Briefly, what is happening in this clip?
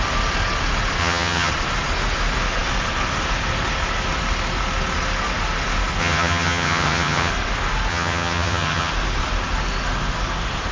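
A column of military trucks and off-road vehicles driving past on a wet street: a steady, continuous engine rumble mixed with tyre noise.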